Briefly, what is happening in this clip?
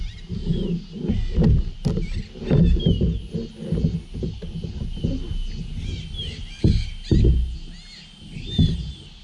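Kayak paddling: irregular low splashes and knocks as the paddle dips into the water and bumps the plastic hull, busiest early on and again later.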